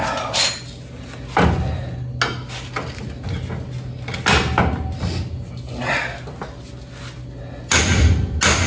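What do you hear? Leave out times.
Hammer blows on a steel bar driving at a seized lower ball joint in a 1970 Chevrolet C10's front suspension.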